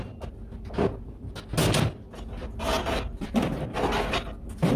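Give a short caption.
Metal grill parts being taken out and handled: a long run of sharp clanks and knocks as steel pieces and cast grill grids are lifted and set down.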